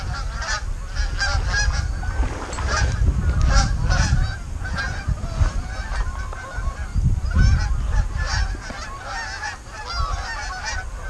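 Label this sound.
shotgun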